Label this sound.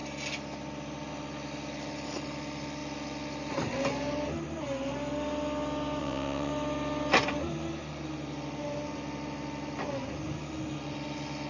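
truck engine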